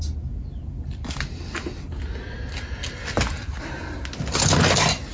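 Workbench handling noises: a few light clicks and knocks, then a brief, louder rattle and rustle of tools being moved a little before the end.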